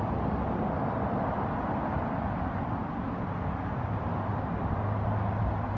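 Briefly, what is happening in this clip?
Steady road traffic from a busy road: cars passing in a continuous wash that swells and fades.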